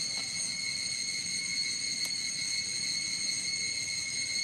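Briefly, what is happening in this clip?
Steady, high-pitched insect drone made of several held tones.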